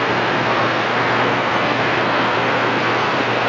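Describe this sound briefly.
CB radio receiver putting out a steady hiss of band static with a faint low hum, with no voice copied through it.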